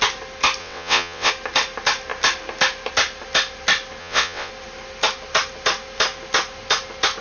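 Manual staple gun firing staples through polyester screen mesh into a wooden frame: a quick run of about twenty sharp snaps, roughly three a second, with a brief pause about halfway.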